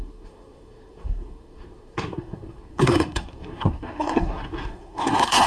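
A Coke can weighted with coins, tied to a muffin, being yanked by a dog: coins rattle and the can knocks and clatters against the kitchen counter. The knocks begin about two seconds in and are loudest near the end.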